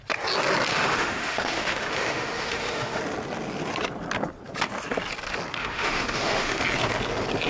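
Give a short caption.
Skateboard wheels rolling fast over pavement.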